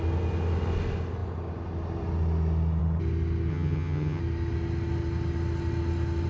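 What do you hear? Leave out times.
Bobcat T190 compact track loader running steadily under load while it drives a hydraulic soil conditioner whose spinning drum churns the infield clay. The engine note shifts a couple of times, and a few sharp clicks come through.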